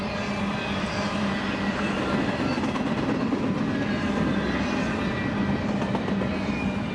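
Intermodal freight train cars rolling past close by, steel wheels running over the rails in a loud, steady rumble with a constant low hum.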